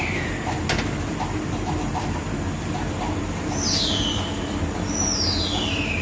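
A bird's falling whistled call, given three times, each about a second long, over a steady low hum; one sharp click about half a second in.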